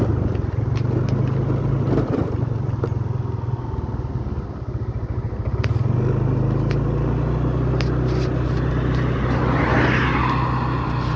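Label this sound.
motorcycle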